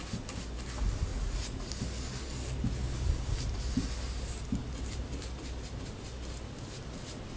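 A paintbrush stroking black paint onto a wooden chair: repeated soft, scratchy swishes of the bristles on the wood, with a few soft knocks.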